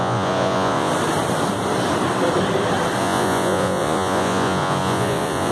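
Air-resistance rowing machine's fan flywheel spinning as the athlete rows hard, a steady rush of air.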